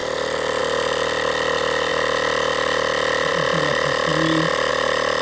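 Small electric tire-inflator compressor running steadily at one even pitch, pumping air into a sealed jet ski engine to pressurize it for a leak-down test.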